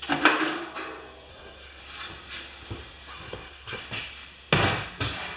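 The bolted cover of an electric wheelbarrow air compressor being lifted off and handled: scattered knocks and rattles, with two heavy thumps about five seconds in as the loudest.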